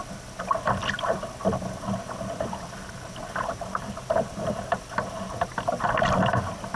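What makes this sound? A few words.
water lapping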